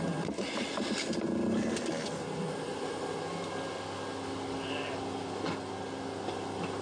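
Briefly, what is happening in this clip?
Vacuum cleaner running with a steady hum, its hose nozzle knocking and scraping against a shelf and cables as it sucks up dirt.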